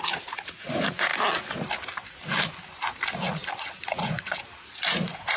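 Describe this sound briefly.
Giant panda eating bamboo.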